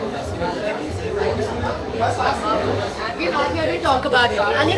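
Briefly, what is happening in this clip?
Indistinct chatter of several people talking at once, with no one voice standing out.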